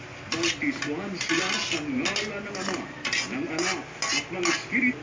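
Metal spoon scraping and clinking against a metal colander and a stainless steel mixing bowl as cooked macaroni is scraped out of the colander into the bowl: a string of irregular scrapes and clinks.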